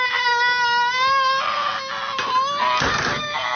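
A young man's high-pitched, drawn-out laughing squeal, held at one pitch for a couple of seconds, then breaking into a louder burst of laughter about two and a half seconds in.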